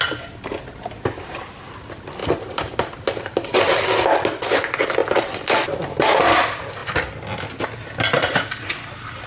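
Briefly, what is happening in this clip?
Metal kitchen tongs clicking and tapping against a clear plastic container and a ceramic plate as frozen croissant dough pieces are picked out and set down, one sharp click after another.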